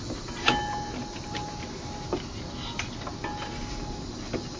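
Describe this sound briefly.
Light scattered clicks and taps from a serpentine belt being worked by hand around the engine's pulleys, engine off.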